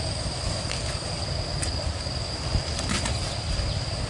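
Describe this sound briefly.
Steady high insect trill, with a few scattered sharp clicks or knocks over a low outdoor rumble.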